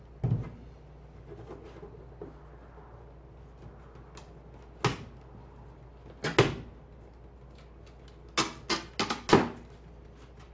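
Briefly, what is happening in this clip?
Cardboard shipping box being handled and opened: irregular sharp knocks and thumps, some several in quick succession.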